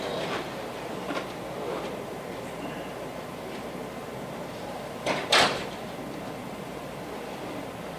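Classroom room noise with faint voices in the background and a few soft clicks; a short, sharp noise, the loudest thing here, comes about five and a half seconds in.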